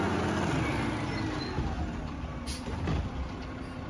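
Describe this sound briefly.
Garbage truck running with a steady engine drone, overlaid by many separate bangs and clanks of refuse handling.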